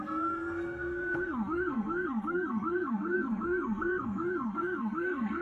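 Emergency vehicle siren: a rising wail that switches about one and a half seconds in to a fast, even yelp of about two and a half cycles a second.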